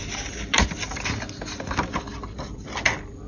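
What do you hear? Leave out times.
Scissors snipping through a thin plastic sheet: a run of irregular sharp clicks and snips.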